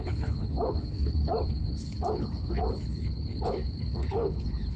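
An animal calling over and over, short calls about one every 0.7 seconds, with a steady high thin tone underneath.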